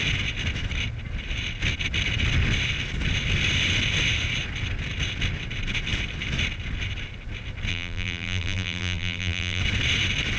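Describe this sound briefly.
Wind buffeting the microphone on the open deck of a moving ferry, over a low rumble and a hiss.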